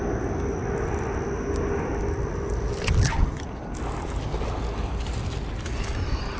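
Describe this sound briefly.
A steady engine drone, with a single held note that sags slightly in pitch.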